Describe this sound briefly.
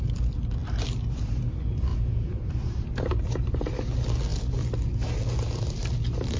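A hand handling boxed candy packaging on a store shelf.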